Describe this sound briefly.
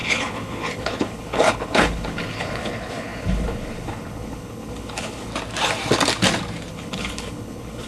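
Cardboard trading-card hobby box and its foil packs being handled and set down on a table: scattered rustles, taps and light knocks.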